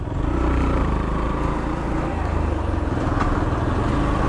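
Motorcycle engine running steadily while riding, with heavy wind rumble on the helmet microphone.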